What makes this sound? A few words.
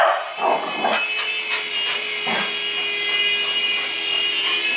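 dog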